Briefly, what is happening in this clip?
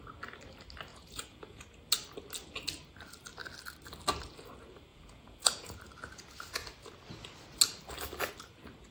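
Close-miked eating: a person chewing handfuls of rice and curry eaten by hand.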